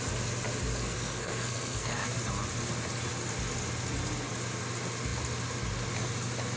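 Chopped onion and garlic sizzling in hot oil in a wok while being stirred with a wooden spatula, over a steady low hum.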